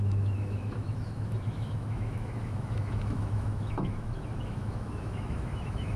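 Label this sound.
electric motor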